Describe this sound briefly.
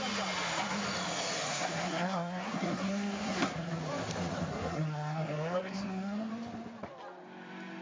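Rally cars on a closed tarmac stage, including a Peugeot 206 and a Citroën Saxo, passing one after another at full throttle, their engines revving hard and dropping with gear changes and braking. Each car's note climbs and falls in pitch several times as it runs through.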